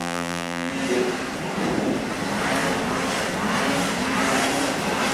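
Racing snowmobiles on a snocross track, their engines revving with the pitch rising and falling several times over a steady haze of track noise.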